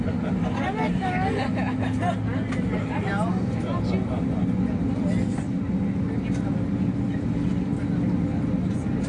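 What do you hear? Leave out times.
Airbus A321's IAE V2500 engines running, heard inside the passenger cabin as a steady hum whose pitch slowly rises.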